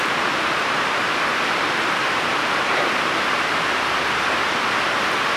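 Steady rain on the roof of an indoor riding arena: an even hiss that stays level and loud enough that people have to talk over it.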